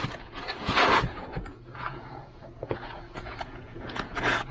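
Packaging being handled: a plastic parts bag, a foam insert and a cardboard box rustling and scraping in several short bursts, the loudest about a second in.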